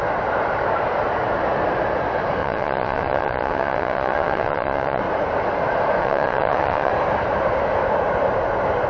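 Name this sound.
freight train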